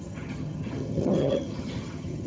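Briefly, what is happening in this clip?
Kitchenware being handled on a table: a stainless steel bowl, plate and utensils knocked and set down. There are about six sharp clinks and knocks.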